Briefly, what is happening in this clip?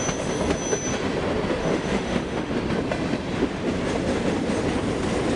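Loaded coke train of open-top hopper cars passing close at speed: a continuous rumble and clatter of steel wheels on the rails.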